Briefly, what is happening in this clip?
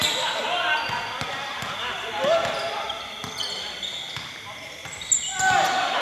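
Basketball being bounced and shot during a pickup game, the ball thudding on the hard court now and then, with players calling out and talking throughout.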